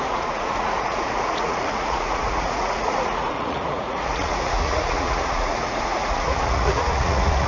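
Steady rush of flowing water, with a low rumble on the microphone building in the last second or two.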